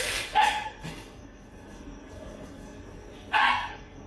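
Dog barking: two barks in the first second and one more near the end.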